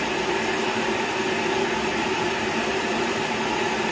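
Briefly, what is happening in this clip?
Cooling fans of two Cisco Catalyst 3750G network switches running at high speed while the switches boot. It is a steady whirring with a low hum and a few constant tones, about 60 dB on a meter held over them.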